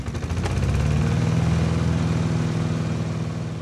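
An engine running with a steady pulsing beat and a slight rise in pitch. It fades in at the start and sinks away near the end.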